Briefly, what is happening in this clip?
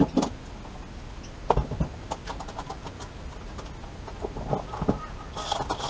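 Bench handling noises: a few light knocks as a roll of masking tape and a utility knife are put down on a rubber mat.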